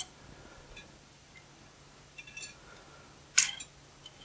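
A few faint metallic clicks and clinks from a David Brown 990 clutch pressure plate assembly being shifted and worked by hand, with one sharper clink about three and a half seconds in.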